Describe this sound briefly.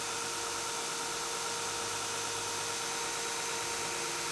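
Belt grinder running with a 120-grit belt over a soft silicone contact wheel: a steady motor whine over belt hiss.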